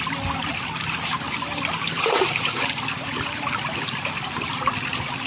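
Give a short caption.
Shallow water trickling and lapping against a fishing net and bamboo platform, with a few short splashes.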